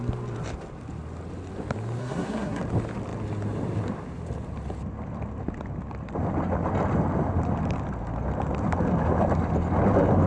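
A Jeep's engine running at low, steady revs as it crawls along an off-road trail. In the second half a rushing noise builds over the engine and is loudest near the end before cutting off abruptly.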